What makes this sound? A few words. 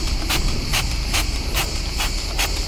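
spray bottle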